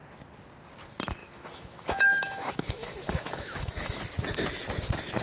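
A bat cracks once sharply against a pitched ball about a second in. A short held voice call follows, then quick irregular footfalls scuffing on dirt as the batter runs.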